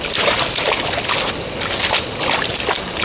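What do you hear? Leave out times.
Dry fallen leaves rustling and crunching under a running dog and the stick it drags, with scattered small snaps and clicks.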